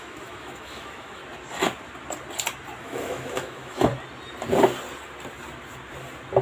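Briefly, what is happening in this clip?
A cardboard laptop box being opened and unpacked by hand: scattered taps, knocks and scrapes of the cardboard lid, flaps and foam inserts, with a denser patch of plastic-bag crinkling later on.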